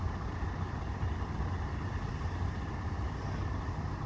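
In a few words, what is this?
vehicle engine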